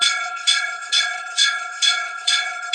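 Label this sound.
crossing bell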